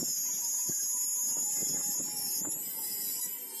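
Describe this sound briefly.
Handheld electric rotary tool running at high speed, its bit pressed against a rusty steel shotgun part. The high-pitched whine wavers up and down as the load on the bit changes.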